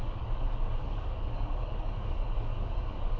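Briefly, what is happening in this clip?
Vehicle driving on a snow-covered track: a steady low engine and drivetrain rumble with tyre noise over packed snow.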